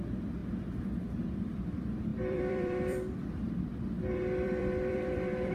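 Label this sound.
train horn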